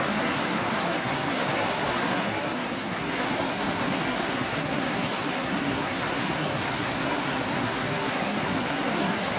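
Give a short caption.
Steady rushing of a shallow stream running over a rocky bed.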